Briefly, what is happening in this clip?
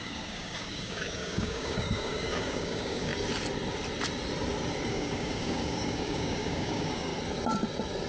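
Aluminium cooking pots, a colander and a metal lid clanking and clinking as they are handled, over a steady background noise.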